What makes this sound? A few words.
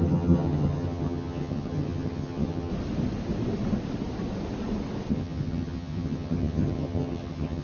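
thunder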